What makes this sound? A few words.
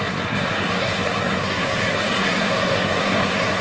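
tractor engine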